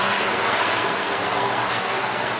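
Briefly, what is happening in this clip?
A pack of dirt-track hobby stock race cars running down the far straightaway. Their engines are heard as a steady, distant drone that slowly fades.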